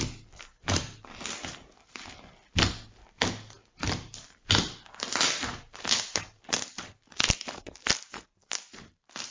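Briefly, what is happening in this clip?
Hands squeezing and kneading a giant fluffy slime made from glue and a great deal of shaving foam.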